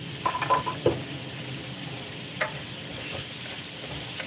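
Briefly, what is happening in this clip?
Celtuce strips and sliced onions sizzling in a stainless steel wok, stirred with a wooden spatula that clicks and scrapes against the metal now and then. The sound cuts out for a moment late on.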